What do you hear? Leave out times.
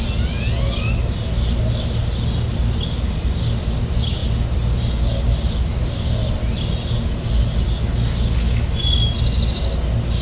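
Outdoor ambience laid under the footage: a steady low hum with many short high chirps throughout.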